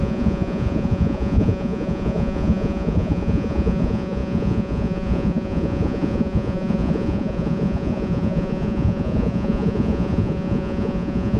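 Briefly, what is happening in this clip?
Steady cabin noise of a Boeing 737-200 in flight, its Pratt & Whitney JT8D turbofan engines running, heard from inside the cabin.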